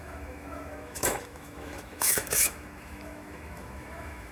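Spring-loaded desoldering pump snapping as its plunger is released to suck molten solder off a voltage regulator's pins: one sharp snap about a second in, then two more close together about a second later.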